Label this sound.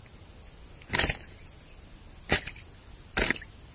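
knock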